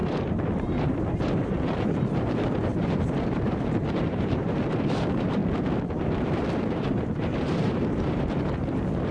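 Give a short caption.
Wind buffeting the camera microphone: loud, steady wind noise throughout.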